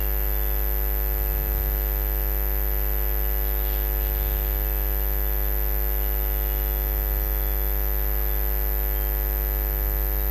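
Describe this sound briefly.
Steady electrical mains hum with many higher harmonics: a constant low drone with a thin high whine on top.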